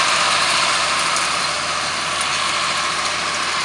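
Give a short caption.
John Deere 6830 tractor's six-cylinder diesel running steadily under load while pulling a Claas Liner 2600 twin-rotor hay rake with its rotors turning. The level swells and eases gently as the tractor works past.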